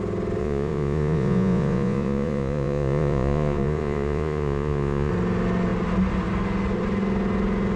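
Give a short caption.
Lamborghini Huracán STO's naturally aspirated V10, heard from inside the cabin, pulling through the gears.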